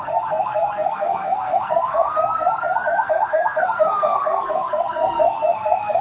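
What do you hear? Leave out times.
Emergency vehicle siren wailing.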